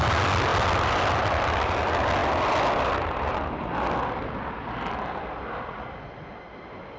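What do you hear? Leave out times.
McDonnell Douglas F-15 Eagle's twin Pratt & Whitney F100 turbofans in full afterburner on a takeoff roll.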